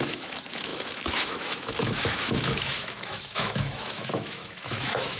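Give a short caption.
Plastic wrapping and foam packing material rustling and crinkling as they are handled in a cardboard box, with a few sharp knocks among the rustling.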